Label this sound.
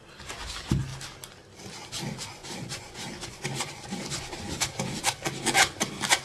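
knife cutting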